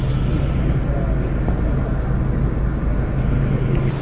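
Steady low hum and rumble of a vehicle engine running at idle, with no speech; the background hiss steps up suddenly about four seconds in.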